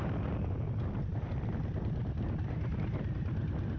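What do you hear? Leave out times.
Harley-Davidson V-twin with Vance & Hines short pipes, accelerating up through the gears.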